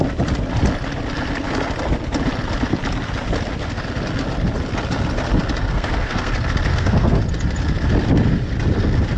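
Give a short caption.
Dirt bike engine running at idle, with wind buffeting the microphone.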